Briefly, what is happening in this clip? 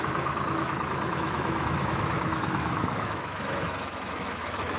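Diesel farm tractor engine running steadily while the tractor drives along, heard from on board.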